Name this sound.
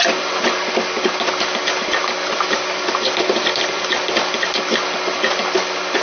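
file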